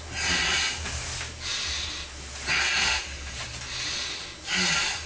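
A man breathing hard through a barbell bench press, with heavy breaths about every two seconds, and a sharp click near the end over a steady low hum.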